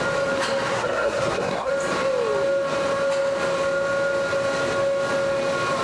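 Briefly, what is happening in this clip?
Ride machinery whining as the arm brings the riders back to the platform.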